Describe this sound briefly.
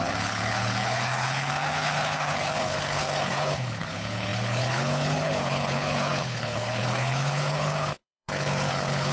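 Lifted four-wheel-drive trucks' engines revving hard through a mud pit, the pitch climbing, holding and dropping again and again as the throttle is worked.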